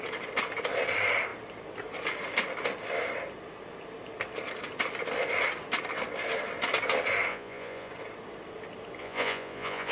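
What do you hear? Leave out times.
Kodak Carousel 760H slide projector's slide-change mechanism working, with about six short bursts of clicking and whirring, over the steady hum of the running projector.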